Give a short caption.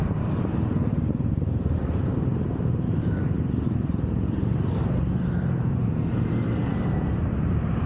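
Motorcycle engine running steadily while riding along.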